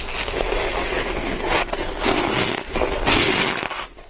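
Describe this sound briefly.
Close-miked crunching of shaved ice being bitten and chewed, in rapid crackling bursts with short pauses between bites.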